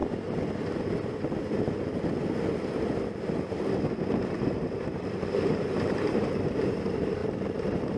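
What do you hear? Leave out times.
Motorcycle engine running steadily while riding along, with wind buffeting the onboard camera's microphone.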